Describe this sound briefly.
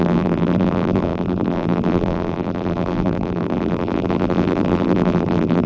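Car driving along a street.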